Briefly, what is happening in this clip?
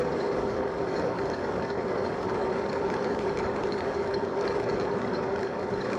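Continuous rolling noise of a bicycle ride picked up by a camera mounted on the bike: tyre and road rumble under a faint steady hum, with a few sharp clicks and rattles from bumps in the street.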